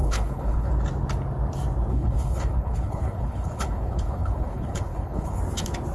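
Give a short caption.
Screwdriver tightening the wire lug screws on a 100-amp two-pole main breaker: irregular small metallic clicks and scrapes as the screws are turned down, over a low rumble.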